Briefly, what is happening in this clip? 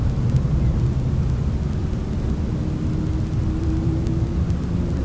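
Steady low rumble of road traffic from a nearby highway.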